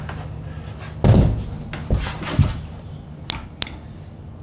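Hand-tool handling knocks as a crimp tool is set on a water-line fitting, with one louder thunk about a second in. About three seconds in come two sharp metallic clicks a third of a second apart as the tool's handles are squeezed.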